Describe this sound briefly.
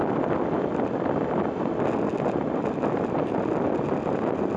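Motorcycle engine running while riding, its note rising and falling with the throttle, under steady wind rushing over the microphone.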